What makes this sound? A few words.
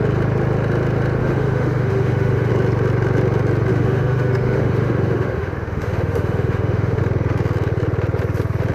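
motorcycle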